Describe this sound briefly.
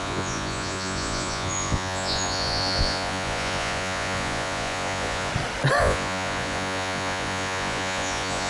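Small woodland burn running steadily.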